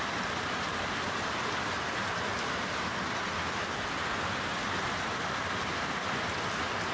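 Heavy rain pouring down, a steady dense hiss of drops hitting the ground and surroundings.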